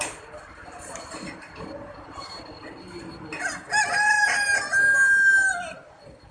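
A rooster crowing once, starting about three and a half seconds in and lasting about two seconds, ending on a long held note that drops away.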